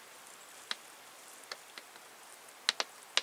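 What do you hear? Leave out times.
Chickens pecking at food on a wooden feeding tray: sharp, irregular taps of beaks on the board.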